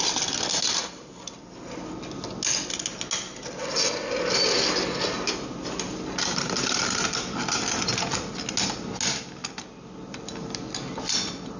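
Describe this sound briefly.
Plastic toy quarry playset being handled: irregular clicks, clacks and knocks as its lift, ramp and other plastic parts are moved and a toy engine is set down and pushed across it.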